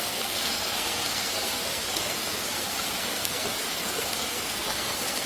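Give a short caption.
Steady rush of flowing stream water, with an occasional light click.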